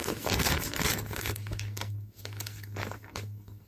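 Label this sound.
plastic bag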